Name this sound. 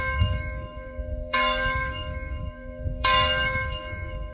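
bell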